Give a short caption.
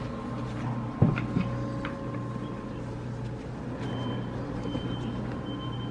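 Hard plastic clicks and knocks as a food processor's blade is lifted off its spindle in the bowl.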